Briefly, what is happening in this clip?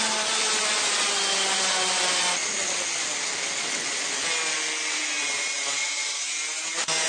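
Angle grinder with a thin cutting disc cutting into a steel Damascus knife blade held in a vise.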